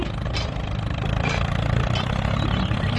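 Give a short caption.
Tractor engine running with a steady low chug.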